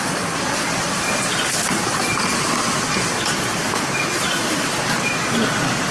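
Outdoor background: a steady hiss with a few scattered sharp clicks and faint, short, high chirps that repeat every second or so.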